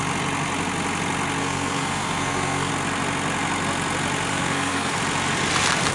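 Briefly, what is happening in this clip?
JCB 3DX backhoe loader's diesel engine running steadily while the backhoe arm works.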